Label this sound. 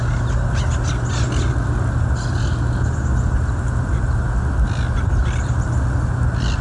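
parakeet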